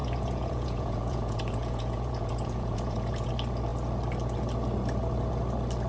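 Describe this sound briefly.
Aquarium filter running: a steady flow of water with a constant low pump hum and faint small splashes.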